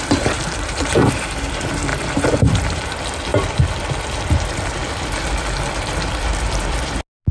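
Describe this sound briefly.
Egg curry (dim bhuna) gravy simmering in a pan: a steady sizzle with irregular bubble pops, about a dozen of them.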